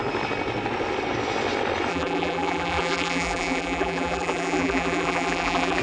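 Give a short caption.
PZL-Świdnik Mi-2 helicopter flying close by in a display: the whine of its twin GTD-350 turboshaft engines over the rotor noise, loud and continuous, the whine sliding down in pitch and back up as the helicopter passes and turns.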